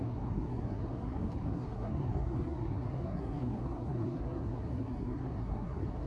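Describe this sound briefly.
Cabin noise inside a Boeing 737-800 airliner.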